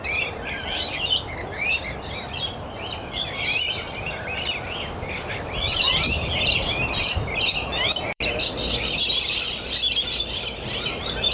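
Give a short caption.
Many birds chirping and squawking at once in a dense, continuous chorus of short, high calls.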